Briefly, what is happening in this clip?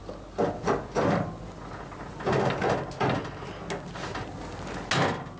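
A plastic solenoid water inlet valve being pushed back into its mounting clip in a washing machine's sheet-metal chassis: a series of plastic knocks and scrapes.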